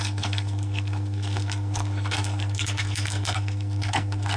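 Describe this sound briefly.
Scissors snipping through clear plastic packaging, with the plastic crinkling.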